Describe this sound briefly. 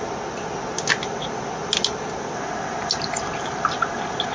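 A plastic makgeolli bottle and cup being handled.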